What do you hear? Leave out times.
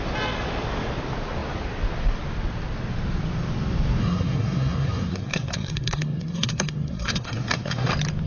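Street traffic noise, a steady wash of passing vehicles.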